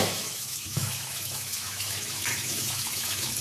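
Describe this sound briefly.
Water splashing in a stainless steel sink: hot water is poured over chicken feet in a metal bowl.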